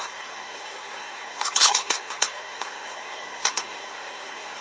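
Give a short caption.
Chef's knife scraping and knocking as chopped onion is moved from a wooden cutting board into a stone molcajete.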